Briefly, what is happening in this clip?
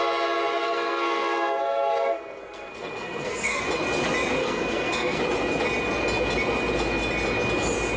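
San Diego Coaster commuter train's locomotive air horn sounding a series of blasts, each a chord of several held tones: mostly long blasts with a short one among them. Between the first blast and the rest comes a stretch of steady rumbling train noise.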